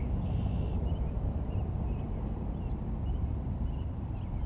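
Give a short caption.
Steady low rumbling outdoor noise.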